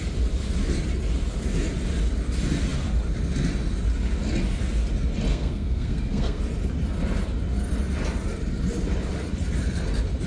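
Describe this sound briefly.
Freight train cars rolling past close by: a steady, heavy rumble of steel wheels on rail, with scattered clicks as wheels pass over the rail joints.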